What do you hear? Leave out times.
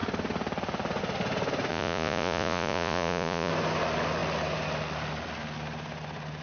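UH-60 Black Hawk helicopter flying low overhead.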